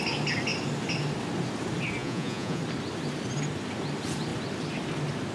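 A bird calls a rapid run of high, evenly repeated notes for about a second and a half at the start, followed by a few faint short chirps, over a steady outdoor background hiss.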